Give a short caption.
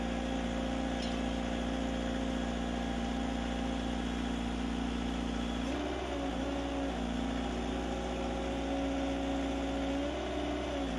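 Engine of a hydraulic drill rig running steadily while drilling a borehole.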